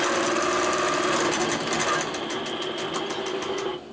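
INNOVA longarm quilting machine under AutoPilot computer control, stitching at a rapid, even rate of needle strokes. It gets quieter and the strokes space out about halfway through, and the stitching stops near the end as the pattern reaches the centre of the block.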